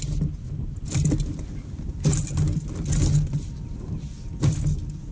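Wind rumbling on the microphone, with several short bursts of rustling and knocking as the landing net holding a freshly caught pike is handled in the inflatable boat.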